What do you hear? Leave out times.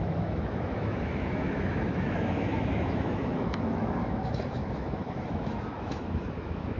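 Steady city street traffic noise from passing cars, with gusts of wind rumbling on the phone's microphone now and then.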